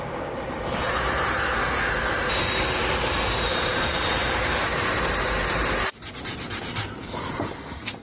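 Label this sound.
drill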